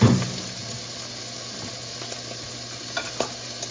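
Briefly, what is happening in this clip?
Food sizzling in a frying pan, a steady hiss that slowly dies down, with occasional single knocks of utensils.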